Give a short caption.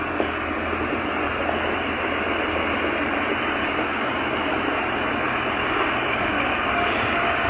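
Motor grader's diesel engine running steadily as the machine drives closer, growing slightly louder.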